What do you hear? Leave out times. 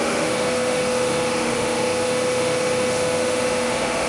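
Bosch Aquatak electric pressure washer running steadily under load, its motor and pump giving a constant hum while the water jet hisses against the outdoor AC unit's condenser coil.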